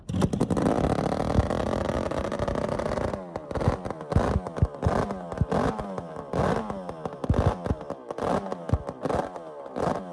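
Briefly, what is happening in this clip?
Home-built 550cc four-cylinder two-stroke engine made from Kawasaki S1 parts, running on open carburettors and unsilenced header pipes. It catches straight away on its first start.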